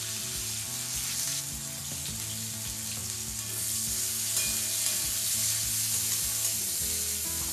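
Chopped onions and green chilli sizzling steadily in hot oil in an aluminium kadhai, stirred with a perforated metal spoon that scrapes across the pan.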